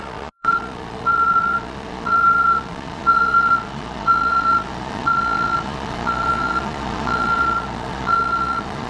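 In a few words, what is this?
motion alarm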